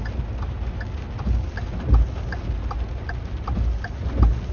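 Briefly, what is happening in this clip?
Heavy rain drumming on a vehicle's roof and windshield, heard from inside the cab.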